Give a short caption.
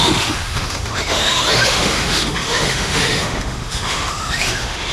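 Traxxas X-Maxx RC monster truck with a Hobbywing 800kV Max5 brushless system driving on loose sand and dirt, its motor and drivetrain whining up and down with repeated bursts of throttle.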